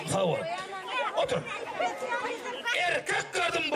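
People talking over one another in lively chatter; speech only.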